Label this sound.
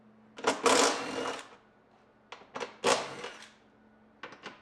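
power tool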